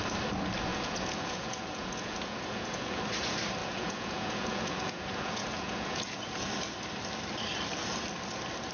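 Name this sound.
frying egg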